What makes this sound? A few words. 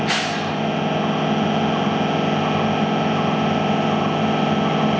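train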